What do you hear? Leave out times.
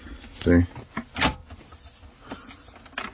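Plastic centre-console trim of a BMW E70 X5 snapping into its clips under hand pressure.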